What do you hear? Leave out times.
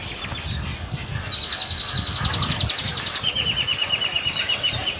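Mixed calls from a nesting waterbird colony.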